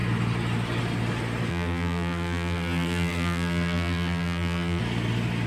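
Car AC blower fan running at a steady level with a continuous droning hum: the AC noise that is being diagnosed.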